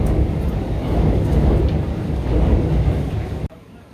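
Busy city street ambience: a steady traffic rumble with passers-by talking. It stops abruptly near the end.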